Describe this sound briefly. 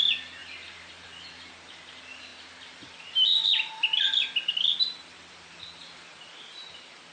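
Male Narcissus flycatcher singing.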